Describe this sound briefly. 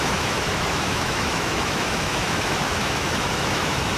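Floodwater rushing through a swollen creek and over rocks as whitewater.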